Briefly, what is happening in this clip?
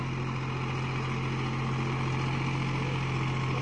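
Deutz-Fahr Agrolux 50 4WD tractor's diesel engine running steadily as the tractor works through deep mud.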